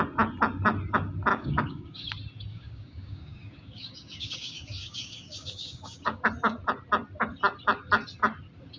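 Hen clucking in quick runs of short notes, about four a second: one run at the start and another from about six seconds in.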